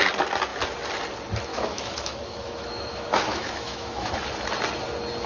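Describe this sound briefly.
Bissell bagless upright vacuum cleaner running over rug and carpet, with a steady motor whine under dense crackling and rattling as grit and debris are sucked up into its clear canister.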